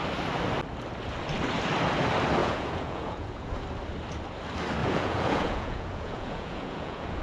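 Wind buffeting the microphone over rushing water, the water noise swelling and easing every two to three seconds.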